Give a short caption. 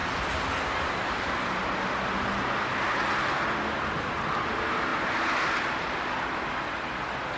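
Engine and road noise of a moving Alfa Romeo 75 1.6 carburettor saloon, heard from the car, swelling and easing several times as it goes.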